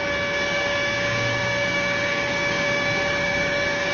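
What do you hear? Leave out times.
Steady electrical hum made of several fixed high tones over a faint hiss, unchanging throughout and cut off abruptly at both ends.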